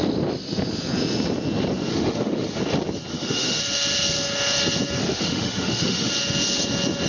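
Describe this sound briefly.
Align T-Rex 600 nitro RC helicopter's two-stroke glow engine and rotors running in flight.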